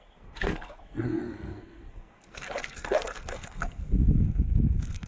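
Shallow river water sloshing and trickling close to the microphone, with a few short splashes and a low rumble about three and a half seconds in.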